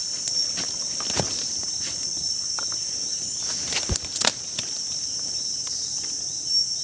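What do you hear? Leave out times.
Steady high-pitched chorus of insects, with irregular splashes and sloshing from footsteps wading through shallow swamp water.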